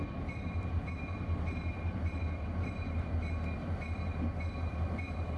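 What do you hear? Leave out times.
Buckingham Branch Railroad diesel road-switcher locomotive and two grain hopper cars passing slowly, with a steady low engine hum and wheels running on the rails.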